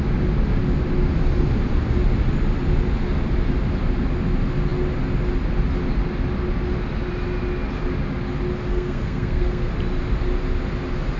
Dongshan Station, Yilan County - In the station hall
In the first floor lobby of the station, At the top of the track, After the train arrived at the station, Again, off-site Binaural recordings, Zoom H4n+ Soundman OKM II
Yilan County, Taiwan